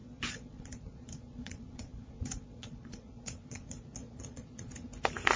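Pages of a paperback book being flipped and riffled: a faint, irregular string of soft flicks, with a longer rustle about five and a half seconds in as the book is closed.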